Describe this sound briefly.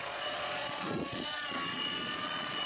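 Nitro RC helicopter's Align 50 Hyper two-stroke glow engine running at high rpm under a governor. Its high-pitched note wavers up and down continuously as the load changes through hard 3D manoeuvres.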